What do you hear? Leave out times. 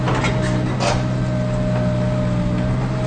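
Komatsu PC200 hydraulic excavators' diesel engines running steadily under digging load, with a constant whine above the engine note.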